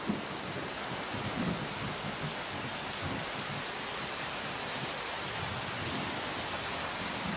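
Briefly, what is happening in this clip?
Heavy rain falling steadily in a summer thunderstorm.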